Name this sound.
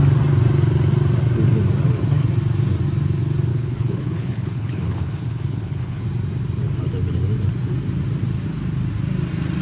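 insects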